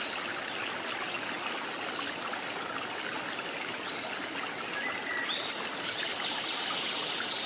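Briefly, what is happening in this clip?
Steady rush of flowing water, with a few short high chirps now and then.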